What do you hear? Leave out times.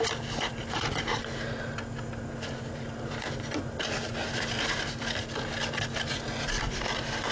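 Stiff cardstock being handled and folded by hand around a small card box.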